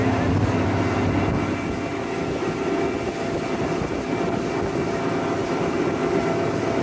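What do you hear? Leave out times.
Motorboat engine running steadily at speed while towing a tube, over the rush of water from the wake.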